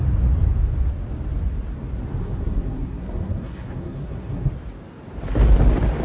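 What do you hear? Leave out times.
Thunderstorm: steady rain fading in.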